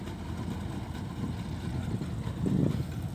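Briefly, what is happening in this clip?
Kubota combine harvester diesel engines running under load while one combine tows another out of the mud.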